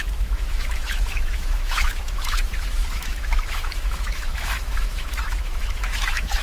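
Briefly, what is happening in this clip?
Water trickling and bubbling in many small irregular splashes, over a steady low hum.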